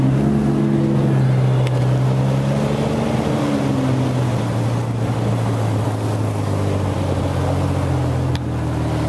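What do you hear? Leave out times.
Jeep Wrangler engine running as it drives a sandy off-road trail, heard from inside the cab.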